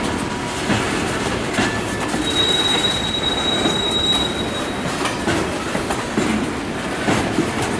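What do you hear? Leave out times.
Freight train of tank cars rolling by with a steady rumble and wheels clacking over rail joints.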